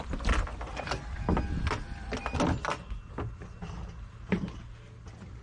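Irregular knocks and clicks of handling and movement, over a low steady hum.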